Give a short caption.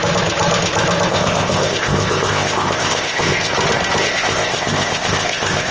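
1965 Harley-Davidson Panhead 74 cubic inch V-twin running at idle just after its rebuild, with a steady fast ticking from the valve train. The owner puts the ticking down to one hydraulic lifter making a lot of noise.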